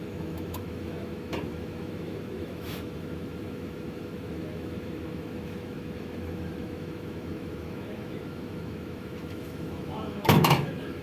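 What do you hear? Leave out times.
Screwdriver work on a fuel dispenser's sheet-metal cabinet: scattered light clicks and knocks from the screwdriver, screws and panel.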